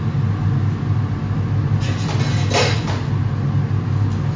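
Steady low hum of a commercial kitchen extractor hood fan, with a brief burst of noise about two seconds in.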